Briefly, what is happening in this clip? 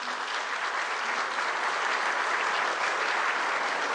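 A held, wavering sung note ends.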